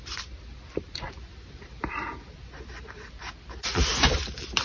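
Mostly near silence, with faint paper handling: a light tap about a second in, then paper sliding and being smoothed down by hand from about four seconds in.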